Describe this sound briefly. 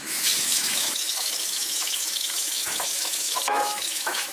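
Kitchen tap running into a stainless steel sink while dishes are rinsed by hand, with occasional knocks and clinks of dishware.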